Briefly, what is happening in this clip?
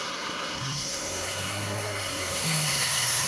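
Toyota 2KD 2.5-litre four-cylinder turbodiesel running hard at highway speed, heard from inside the cabin with steady road noise. Its low note steps up and down in pitch several times as the throttle and gears change.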